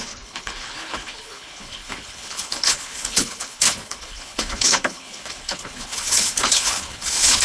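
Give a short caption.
Irregular clicks, knocks and scraping of hands-on work, with a few louder sharp knocks scattered through.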